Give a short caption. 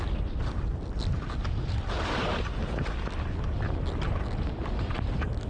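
Wind buffeting the microphone of a skier's camera during a downhill run, a steady rumble over the hiss of skis sliding on snow.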